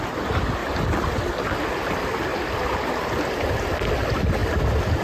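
A forest river flowing over stones, a steady rush of running water.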